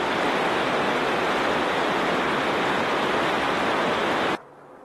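Steady rush of fast water from Duchesnay Falls, a creek running hard over rocks and a small falls in spring melt. It cuts off suddenly near the end.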